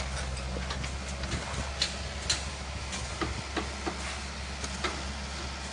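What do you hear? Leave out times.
Kobelco SK50 mini excavator's diesel engine running with a steady low drone, with frequent sharp clanks and knocks of the machine at work.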